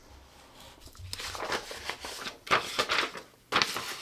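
Plastic window squeegee pressed and dragged across a sheet of paper on a cutting mat, a rough scraping rub, with a couple of sharp knocks near the end as the paper and squeegee are handled.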